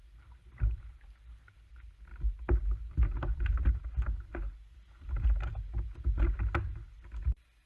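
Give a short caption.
Fishing kayak on the water: low rumbling noise of water and handling around the hull on the boat-mounted camera's microphone, coming in uneven bursts.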